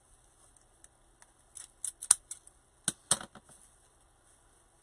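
Handheld cable-tie gun squeezed to tighten and cut zip ties: two clusters of sharp clicks and snaps, about one and a half seconds in and again about a second later.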